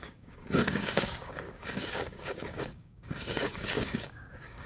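A spoon stirring glitter into thick pink glue in a bowl: irregular wet scraping strokes against the bowl, picking up about a second in, with a brief pause about three seconds in.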